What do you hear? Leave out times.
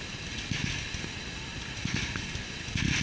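Low-noise firework fountain hissing and crackling as it sprays sparks, with comets from a roman candle barrage firing over it.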